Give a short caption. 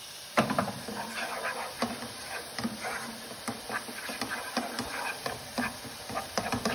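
Wooden spoon stirring and scraping cornmeal toasting in butter in a nonstick frying pan, with irregular knocks of the spoon against the pan.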